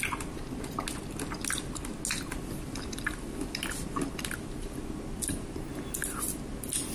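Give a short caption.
Close-up chewing of orange segments, with many sharp mouth clicks at irregular intervals.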